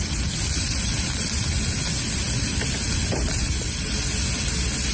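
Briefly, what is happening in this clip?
Food sizzling in a hot cooking pot over an open fire.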